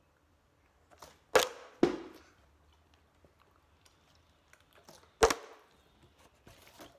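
A partly filled plastic water bottle landing hard on a tabletop as it is flipped: a sharp knock about a second in, a second knock half a second later, and another about five seconds in.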